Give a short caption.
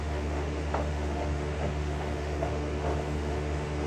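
A steady mechanical hum made of several fixed tones, with faint scattered clicks and taps of tools on metal as a nut is worked off a combine's axle truss rod.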